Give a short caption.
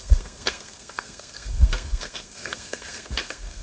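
Metal spatula spreading and scraping icing over a carved layer cake for a crumb coat.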